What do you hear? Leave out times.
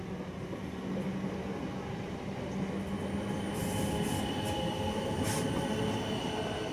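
South Western Railway Class 455 electric multiple unit running past close by.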